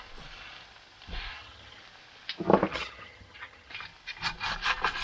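Tongs and a spatula scraping and knocking against a skillet as an omelet is turned, with a few sharp clicks about two and a half seconds in and a run of quick scraping strokes near the end.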